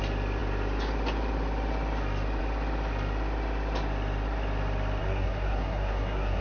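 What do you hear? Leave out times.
Kubota L2501 compact tractor's three-cylinder diesel engine running steadily while the loader works the grapple, with a few sharp knocks.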